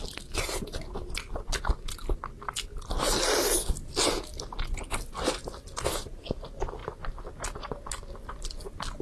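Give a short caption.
Close-miked eating sounds of braised lamb ribs being bitten, torn off the bone and chewed. Irregular wet bites and crunches come in clusters, some louder than others.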